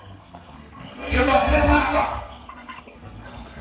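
Speech: a man's voice asking a short question about a second in, with several other people chatting quietly around him.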